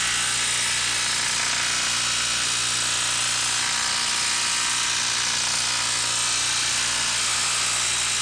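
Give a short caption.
Makita 18V cordless impact wrench hammering without a break as it backs a long screw out of a wet log, the moisture in the wood making it labour under heavy friction.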